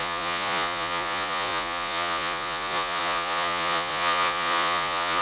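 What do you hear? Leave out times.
Heavy wind noise buffeting a camera sealed in a waterproof case and strapped outside a Pontiac Fiero at track speed.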